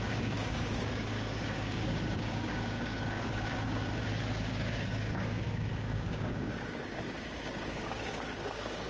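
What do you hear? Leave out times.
Diesel engine of a 2007 Terex TC35 rubber-tracked mini excavator running steadily with a low hum.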